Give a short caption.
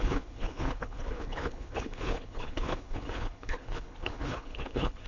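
Close-up crunching and chewing of soft frozen cotton (slush) ice bitten from a slab: many rapid, crisp crunches that run on throughout.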